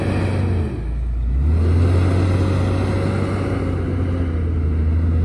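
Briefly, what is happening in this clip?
JCB 432ZX wheel loader's diesel engine running steadily under load, with a wavering whine above the drone.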